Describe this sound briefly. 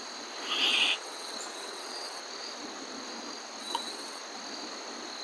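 Crickets chirping faintly in a steady high trill.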